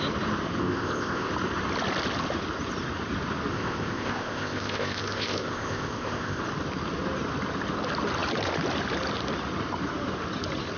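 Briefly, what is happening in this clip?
Steady lakeside background hiss.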